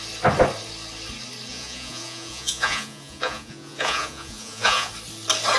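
Metal spatula stirring and scraping potato chunks through spice paste in a pan, in repeated strokes from about three seconds in, over a light sizzle. A sharp knock of the spatula comes about half a second in.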